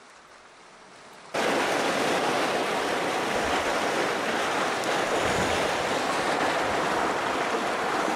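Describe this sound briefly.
A faint steady hiss.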